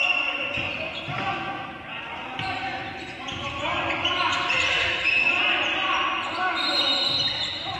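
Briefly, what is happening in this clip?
Live basketball court sound in an echoing gym.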